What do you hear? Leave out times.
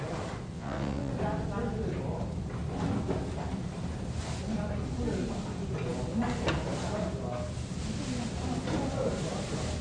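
Low voices talking over a steady low hum, with scattered sharp clicks of metal tongs and scissors working beef on a charcoal grill.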